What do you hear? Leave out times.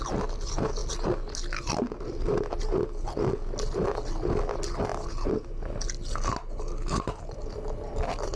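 A person biting and chewing chunks of frozen coloured ice: a steady run of sharp crunches and cracks as each piece breaks between the teeth.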